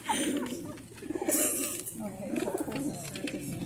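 White release doves cooing softly, a few low wavering coos, over quiet murmured talk.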